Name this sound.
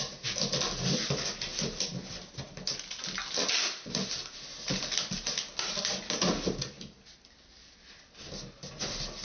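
packing tape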